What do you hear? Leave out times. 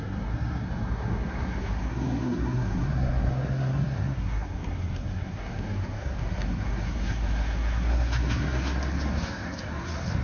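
Sports car engines driving past on the street, among them a Porsche Cayman.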